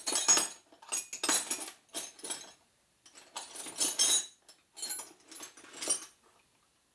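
Metal wrenches clinking and clattering as they are rummaged through and picked out of a tool box, in a run of uneven bursts that stop about a second before the end.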